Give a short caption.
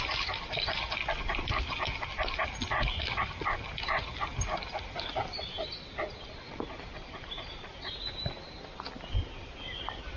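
A dog trotting on a dirt forest path, heard from a camera on its head.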